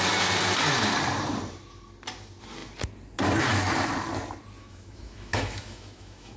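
A Panasonic mixer grinder's motor winding down after switch-off, its whir falling in pitch and fading out over about two seconds. Then come a few knocks and a sharp clatter from the steel grinding jar being handled.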